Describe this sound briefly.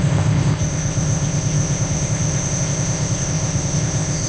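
Rainforest insects trilling in steady, high, unbroken tones.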